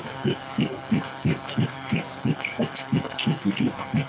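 Close-up chewing of a mouthful of rice and curry, an even rhythm of soft chews about three a second, with small wet mouth clicks between them.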